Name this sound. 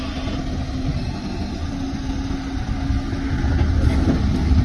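backhoe loader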